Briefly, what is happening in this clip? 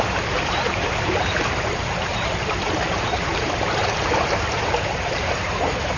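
Steady rushing of a fast-flowing river running high after rain, with a couple of small knocks.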